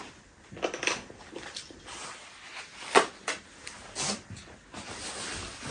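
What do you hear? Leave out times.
People eating barbecued chicken: chewing and biting, with scattered short clicks.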